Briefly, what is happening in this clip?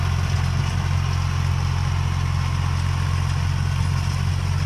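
Farm tractor engine running steadily under load as it pulls a rotary tiller through the soil, a constant low drone with the tiller churning underneath.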